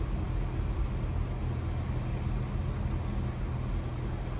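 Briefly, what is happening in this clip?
A car driving along a snow-covered road, heard from inside the cabin: a steady low drone of engine and tyre noise.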